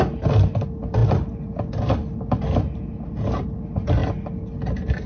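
Hand-held crank can opener worked around a metal can: a string of irregular sharp clicks and clunks.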